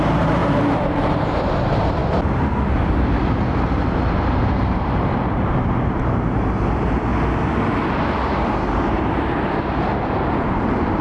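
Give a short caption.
Road traffic at a roundabout.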